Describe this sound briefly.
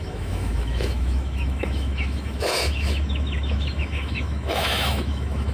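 PCP air rifle firing.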